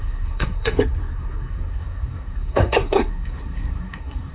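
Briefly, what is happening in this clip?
Metal spoon clinking and tapping against a glass dessert bowl, with light knocks of tableware on a wooden table.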